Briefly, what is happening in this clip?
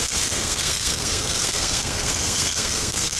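A flock of wild turkeys walking through dry leaf litter: irregular crackling and rustling of leaves underfoot.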